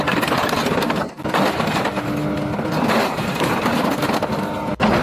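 Caterpillar hydraulic excavator working, its diesel engine running under repeated clanks and crunches as the bucket grips, lifts and tips a wrecked car's metal body onto its end.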